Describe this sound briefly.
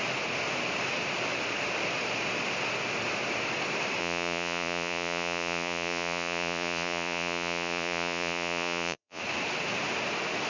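Heavy rain falling steadily, an even dense hiss.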